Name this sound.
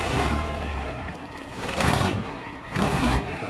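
truck engine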